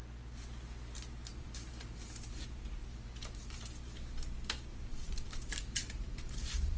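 A trading card being handled and put into a clear plastic holder: a string of small irregular plastic clicks and crinkles, the sharpest a little before the end, over a steady low hum.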